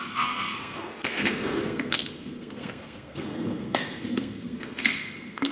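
Irregular knocks, thumps and metal clanks of milking-parlour equipment being handled, several a second, over a steady background hiss.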